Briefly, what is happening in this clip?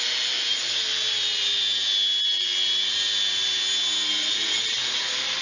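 Porter Cable PC750AG 4.5-inch angle grinder with an abrasive cutoff wheel cutting through 1/8-inch-wall steel square tubing: a steady, high-pitched grinding whine, its motor pitch dipping now and then as the wheel is pressed into the cut.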